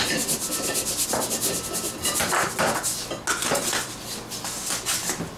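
Spice shakers being shaken over raw ribs in an enamel roasting pan, then set down and picked up on the countertop: scattered clicks and knocks, with a short burst of hiss near the end.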